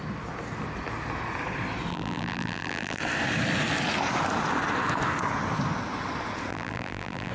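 Traffic noise from a passing vehicle: a rushing sound that swells about three and a half seconds in and fades again a couple of seconds later.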